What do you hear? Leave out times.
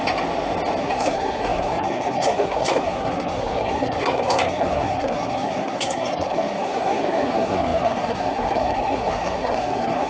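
A steady background whir, with a few sharp metallic clicks from a socket wrench as 10 mm bolts on the radiator support are worked loose.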